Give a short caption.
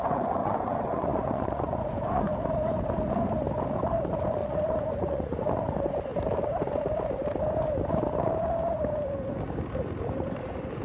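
Small motorbike riding along a dirt road: a steady rumble of engine, tyres and wind.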